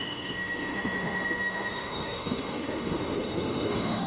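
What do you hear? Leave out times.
Passenger train cars rolling past close by, their wheels squealing on the rails with steady high-pitched tones over the rumble of the wheels.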